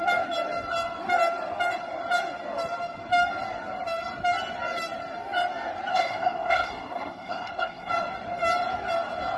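Horns blowing held, steady tones over a marching crowd, the sound swelling about once a second.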